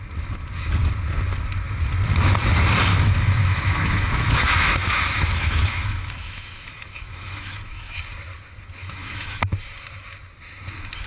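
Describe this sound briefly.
Wind rushing over and buffeting the microphone of a camera carried in paraglider flight, with a heavy low rumble that swells and eases in gusts. A few sharp knocks sound through it.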